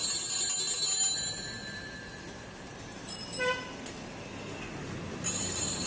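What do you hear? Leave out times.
Road traffic passing.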